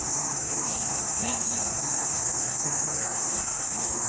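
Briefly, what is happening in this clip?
Insect chorus: a steady, high-pitched, unbroken chirring over faint low background noise.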